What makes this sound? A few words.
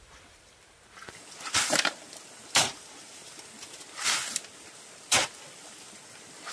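stonework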